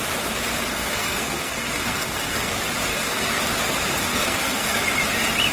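Steady hiss of rain falling, with a few short bird chirps near the end.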